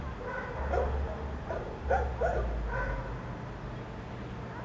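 A dog barking, a quick run of about five short barks between about one and three seconds in, over a low rumble.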